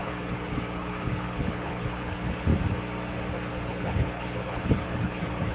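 A steady low electrical-sounding hum made of several held tones, with soft low thumps at irregular intervals.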